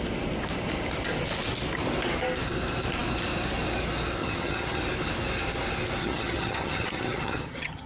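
Dog claws clicking and scrabbling irregularly on a hardwood floor as two dogs tussle over a plush toy, over a steady background noise.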